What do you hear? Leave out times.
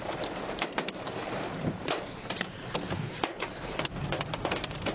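Rain pelting a car's windscreen and roof from a supercell thunderstorm.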